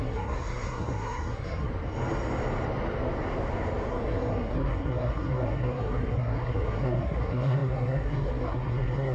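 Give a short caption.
Running noise heard from inside a JR East Tokaido Line commuter train: a steady rumble of the wheels on the rails.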